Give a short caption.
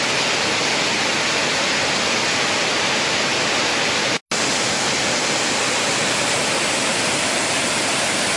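Waterfall rushing: a steady, loud rush of falling water.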